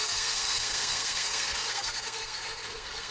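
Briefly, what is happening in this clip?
Turbocharged Toyota Avanza driving at speed, its engine running under steady road and wind noise heard from inside the cabin.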